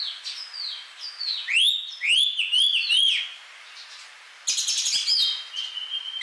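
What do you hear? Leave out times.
Oriental magpie-robin (kacer) singing loudly in the excited 'ngobra' style: a fast, varied stream of whistled phrases, rapid chattering notes and sharp upward and downward glides, broken by short pauses.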